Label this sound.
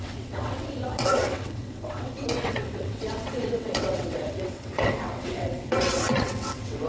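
stirring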